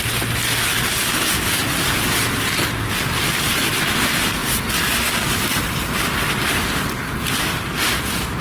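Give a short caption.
Fabric rustling and scraping as a folded winter ice-fishing tent is pulled and worked into its carry cover, in many quick crinkling rustles.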